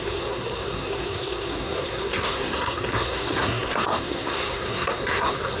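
Dried beef (quanta) sizzling in a stainless steel pan of spiced butter sauce. From about two seconds in, a wooden spoon stirs it through, with several sharp scrapes against the pan.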